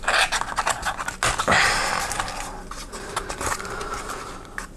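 Small cardboard box being handled and slid open: irregular rubbing and scraping of cardboard, with one sharp click about one and a half seconds in.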